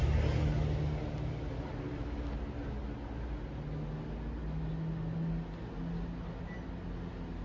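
Panasonic CS-S10NKP inverter split air conditioner's indoor unit running with a steady low hum, a little louder in the first second.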